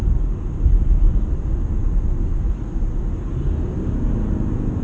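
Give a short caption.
Toyota Camry Hybrid on the move.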